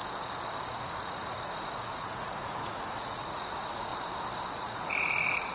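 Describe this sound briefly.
Animal chorus of insects and frogs.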